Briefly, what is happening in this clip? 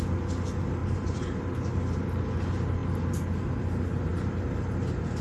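Steady low hum of a household appliance's fan motor, with a few faint soft clicks.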